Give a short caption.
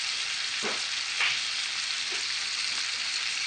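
Slices of pork steak frying in their own rendered fat in a nonstick pan: a steady sizzle.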